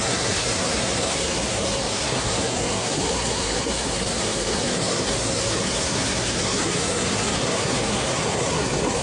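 Small waves washing onto a sandy beach: a steady, even rush of surf.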